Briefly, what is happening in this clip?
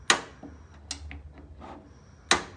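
Sharp knocks and clicks of hard objects being handled.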